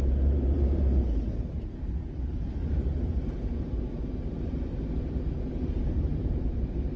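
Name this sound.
vehicle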